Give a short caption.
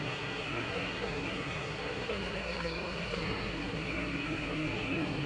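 SYMA X5HC-1 quadcopter's small electric motors and propellers whining steadily, heard close up from the drone's own camera. The pitch wavers up and down as the motors change speed to hold the drone in flight.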